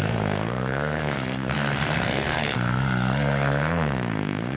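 Several pit bike engines racing, revving up and falling back again and again as the riders throttle and shift through a corner, with one bike loudest and close by.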